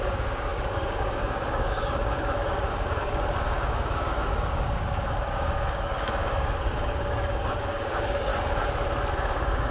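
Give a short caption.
Honda CT125 Hunter Cub's 125 cc single-cylinder four-stroke engine running steadily while the bike is ridden along a road, with heavy wind rumble on the microphone.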